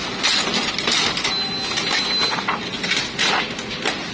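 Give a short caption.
Canon imageRUNNER Advance office copier running with a steady hum.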